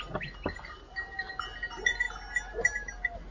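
A flock of Țigaie sheep bleating, with one long drawn-out bleat in the middle. A row of faint, quick, high-pitched ticks runs alongside it.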